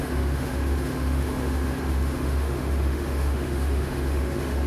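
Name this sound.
truck engine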